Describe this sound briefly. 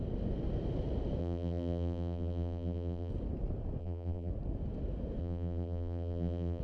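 Airflow over a GoPro Hero 4's microphone in paraglider flight: heavy, steady wind noise, with a faint high tone coming and going above it.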